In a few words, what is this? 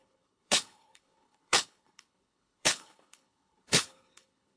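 airsoft pistol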